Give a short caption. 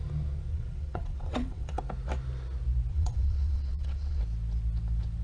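Light metallic clicks and taps of hand tools on a lathe's tool post and tool holder while the tool height is adjusted, a handful of them at uneven intervals. A low steady hum runs underneath.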